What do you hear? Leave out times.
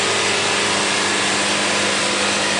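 Band sawmill running: a steady engine drone under the hiss of the band blade.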